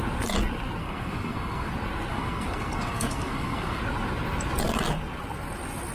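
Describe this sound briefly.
Steady rolling and wind noise from an Evelo Omega electric bike riding along a paved path, picked up by a camera mounted on the bike.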